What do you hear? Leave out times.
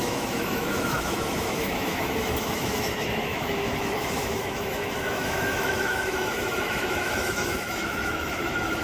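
Electric commuter train running through the station over a steady rumble of wheels on rail.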